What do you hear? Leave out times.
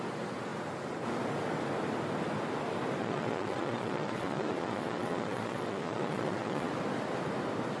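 Ocean surf breaking.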